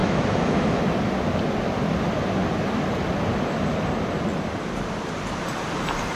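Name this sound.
river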